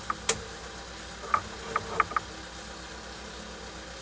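A steady low engine-like hum, with a handful of short, sharp clicks in the first two and a half seconds.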